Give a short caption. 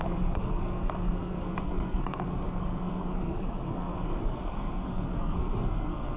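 Car driving on a rain-soaked freeway, heard from inside the cabin: a steady wash of tyre and road noise on wet pavement under a low engine hum.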